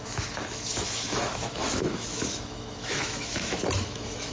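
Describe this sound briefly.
Cardboard product box being turned over and handled.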